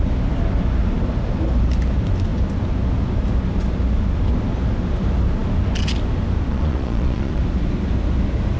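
Steady low rumble of wind buffeting the camera microphone outdoors, with a few faint clicks and a short scratchy sound a little past halfway.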